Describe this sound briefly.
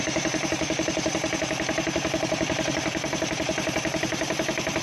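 Homemade engine-driven circular saw bench running steadily while ripping coconut wood.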